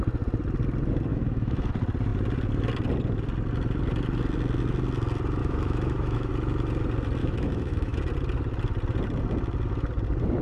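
Royal Enfield Himalayan's 411 cc single-cylinder engine running steadily as the bike rolls along a rough dirt track.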